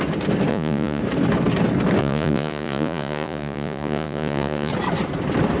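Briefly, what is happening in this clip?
Truck driving off-road across a rough grassy field, with a steady rumbling of the body and tyres broken by many small knocks and rattles as it bounces over the ground.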